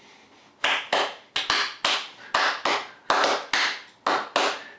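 A person clapping hands, a run of sharp claps at about three to four a second, slightly uneven, starting about half a second in.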